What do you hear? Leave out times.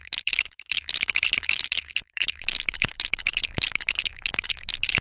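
Screwdriver unscrewing screws from the metal FarDriver motor-controller housing: a dense run of quick clicks and rattles, with a few short breaks.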